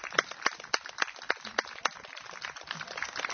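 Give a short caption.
Hand clapping.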